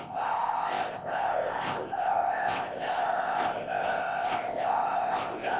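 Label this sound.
chest beating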